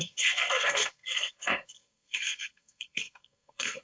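Crisp fried pita chips scraped off a metal sheet pan into a bowl and shuffled by hand: a run of short, irregular dry scratches and clatters, broken by gaps of silence.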